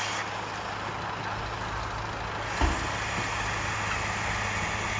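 Dump truck's diesel engine running steadily with its tipper bed raised, with a brief hiss of air near the start and a single heavy thump about two and a half seconds in.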